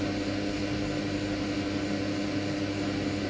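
Wall-mounted electric fan running: a steady low hum with an even hiss.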